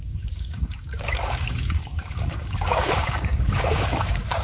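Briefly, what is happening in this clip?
Shallow water sloshing and splashing as someone wades and crawls through it, pushing a metal basin.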